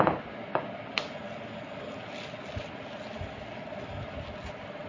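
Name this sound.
glass bottle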